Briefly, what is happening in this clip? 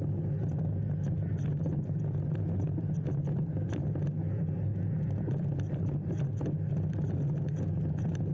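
Motor vehicle on the move: a steady low engine drone with road rumble and light rattling throughout.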